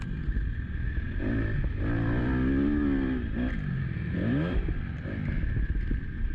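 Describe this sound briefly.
KTM motocross bike's engine revving hard and dropping off again and again as the rider accelerates, shifts and rolls off for corners, heard close up from a helmet chin mount with wind noise over it.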